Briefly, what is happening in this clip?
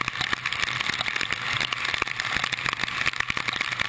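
Car driving in heavy rain, heard from a camera mounted on the outside of the car: a steady rush of wind, rain and tyre spray on the wet road, with raindrops pattering on the camera and a low engine hum underneath.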